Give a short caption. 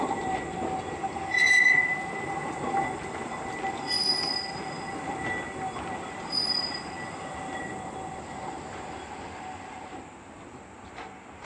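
Tram wheels squealing on a tight curve of the track.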